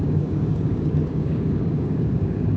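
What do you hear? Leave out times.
Steady cabin drone of a Dash 8 Q400's turboprop engines and propellers, heard from inside the cabin during the landing roll. The low hum holds even, with no sudden knocks or changes.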